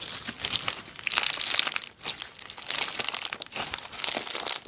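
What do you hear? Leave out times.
Clear slime full of crunchy clear chunks being squeezed and stretched by hand, giving dense crackling, crinkling pops.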